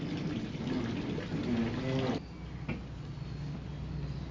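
Fat and oil dripping from a spit-roasting suckling pig sizzle and crackle on hot charcoal: a steady hiss with scattered pops that turns quieter about halfway through.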